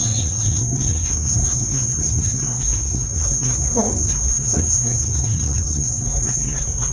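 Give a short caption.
A steady chorus of crickets trilling: one continuous high-pitched tone that never breaks, over a low steady rumble.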